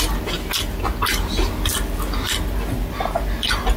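A person chewing a mouthful of food: faint, irregular wet clicks and soft crunches.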